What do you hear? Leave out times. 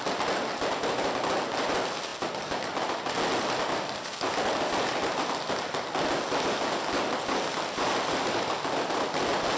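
Celebratory fireworks going off: a loud, unbroken crackle of many small bangs in rapid succession.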